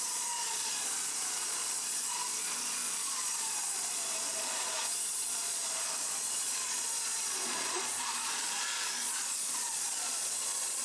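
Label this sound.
power tool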